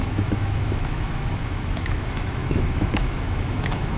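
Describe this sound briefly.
Computer mouse clicking as beam frames are selected one by one: about a dozen short, sharp clicks at irregular spacing, some in quick pairs, over a low steady hum.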